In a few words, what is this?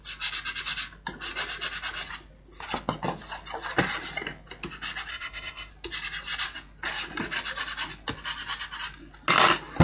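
bone folder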